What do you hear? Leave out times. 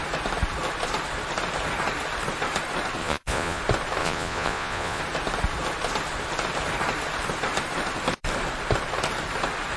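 Steady rain falling, a dense even patter.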